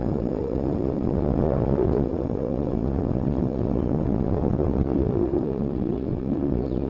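Wind buffeting the microphone of a camera on a moving bicycle: a steady, low rushing noise.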